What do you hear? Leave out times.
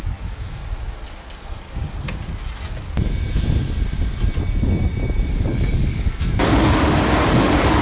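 Wind buffeting the microphone with road rumble while riding a Ttareungi public rental bicycle, in several short cuts that change abruptly.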